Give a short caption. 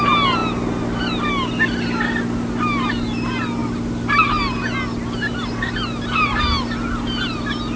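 A flock of birds calling: many short chirping calls overlapping all the way through, over a faint steady low hum.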